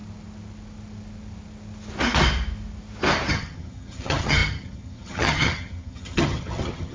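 Cotton karate gi snapping and swishing as a kata's blocks and punches are thrown, about once a second from about one and a half seconds in. Soft thuds of bare feet stepping on carpet sit under the later strikes.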